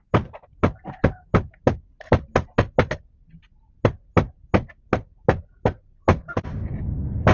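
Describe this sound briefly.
Hand hammer striking a red-hot bar of bearing steel on an anvil while forging a knife.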